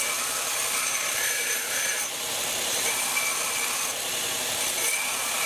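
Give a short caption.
Belt grinder running steadily while a steel blade cut from a spanner is held against the moving belt to grind its edge.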